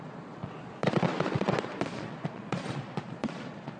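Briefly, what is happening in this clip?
Aerial firework shells bursting overhead in a string of sharp bangs and crackles.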